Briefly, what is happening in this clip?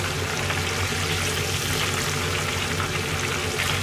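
Hot oil sizzling steadily around coated chicken pieces deep-frying in a pan, with the pieces being turned and lifted out with chopsticks as they finish.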